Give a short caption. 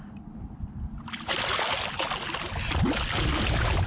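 A hooked jack crevalle thrashing at the surface, fighting the line.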